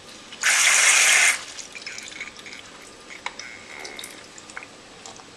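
A short burst of hissing, running water lasting about a second, starting and stopping abruptly, followed by faint scattered drips and ticks.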